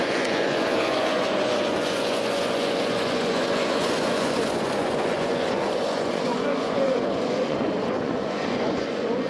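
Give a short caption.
Several minimidget race cars' small engines running together, a steady buzz whose pitch keeps rising and falling as the cars accelerate and lift through the turns.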